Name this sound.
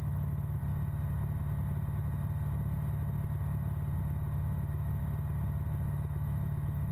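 aircraft engine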